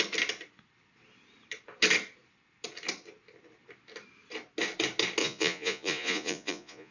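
Small metallic clicks and rattles of a copper ring terminal on a red cable being fitted over a power inverter's positive post while the red terminal knob is screwed down. One sharp click about one and a half seconds in, then a quick run of clicks from about four and a half seconds in.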